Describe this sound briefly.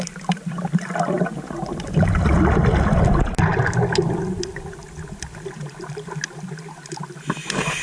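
Underwater sound of a scuba diver breathing through a regulator.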